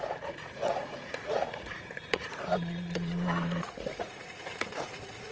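A steel ladle stirs and scrapes thick masala gravy frying in a steel kadhai (bhunao, with the oil starting to separate), and clinks sharply against the pan now and then. About two and a half seconds in, a low, steady animal call lasts about a second.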